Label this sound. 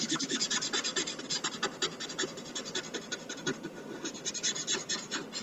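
marker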